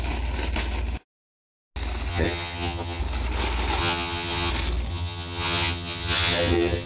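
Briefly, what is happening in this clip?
Plastic packaging rustling and crinkling as a plastic-wrapped bag is handled, with a few short clicks, over a steady low hum.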